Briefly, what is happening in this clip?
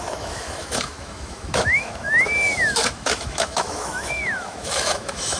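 Skateboard wheels rolling and carving on the concrete of a pool bowl, with sharp clacks of the trucks and wheels striking the pool coping.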